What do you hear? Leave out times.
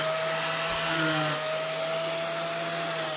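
Electric disc grinder running and grinding a stainless steel blade edge: a steady whine over a rushing hiss, shifting a little in level and pitch as it bears on the metal.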